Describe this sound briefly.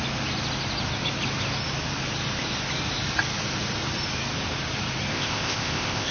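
Young chickens, a little over two months old, giving short faint peeps and clucks here and there over a steady low hum.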